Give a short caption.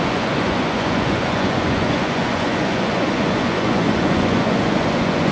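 Atlantic surf breaking on a sandy beach.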